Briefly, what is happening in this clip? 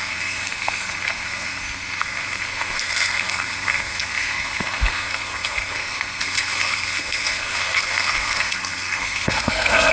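Shallow river running over rocks.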